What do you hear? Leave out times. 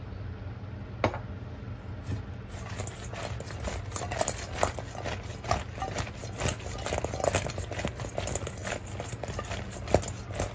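Sauce-coated chicken wings tossed in a stainless steel bowl to coat them in buffalo sauce.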